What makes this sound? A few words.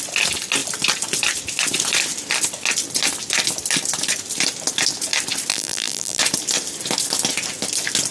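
rain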